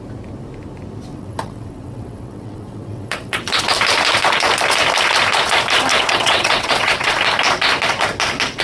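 A rapid run of sharp clicks, many a second, starts abruptly about three seconds in and lasts about six seconds. Before it there is only a low hum and a single click.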